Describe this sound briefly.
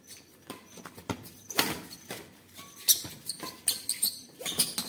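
Badminton rally: rackets striking the shuttlecock with sharp thwacks, mixed with shoes scuffing and slapping on a concrete court.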